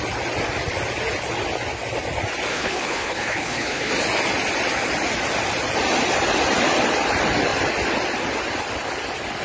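Steady rushing outdoor noise on a beach, a little louder from about six seconds in.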